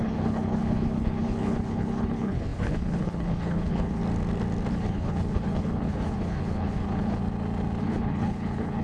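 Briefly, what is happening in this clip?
Harley-Davidson Street 500's 494 cc V-twin under way at road speed, with wind rush over the microphone.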